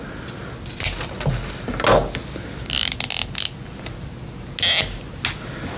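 Thin copper magnet wire being snipped with small cutters and handled: two sharp clicks about one and two seconds in, then a few short scratchy rustles and a small click near the end.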